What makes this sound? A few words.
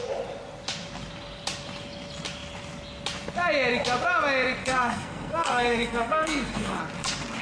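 ski poles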